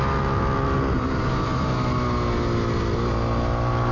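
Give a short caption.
Honda XR250 Tornado's single-cylinder four-stroke engine at racing pace, recorded on board; its pitch climbs under acceleration and drops back several times as it is worked through the gears and corners.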